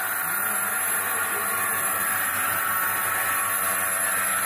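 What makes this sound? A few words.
vacuum pump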